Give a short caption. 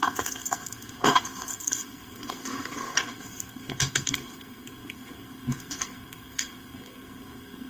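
Irregular clicks, taps and brief rustles from small nail-art supplies being handled on a work mat: plastic jars and containers picked up, opened and set down.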